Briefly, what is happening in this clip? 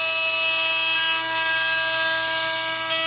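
Table-mounted router running at speed, its bearing-guided bit cutting wood as the piece is fed around a hardwood guide; the cutting noise comes and goes over a steady motor whine.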